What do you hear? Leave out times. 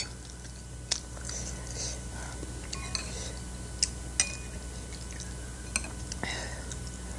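A metal spoon clinks and scrapes against a ceramic soup bowl and plate, about half a dozen sharp clinks, the loudest with a short ring. Soft chewing sounds come between the clinks.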